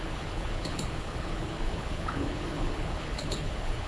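A few faint computer clicks in near silence: a quick double click about a second in, a softer single click just past halfway, and another double click near the end.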